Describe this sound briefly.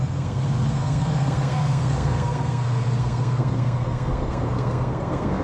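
A train passing at speed through a station, with continuous wheel-on-rail rumble and clatter.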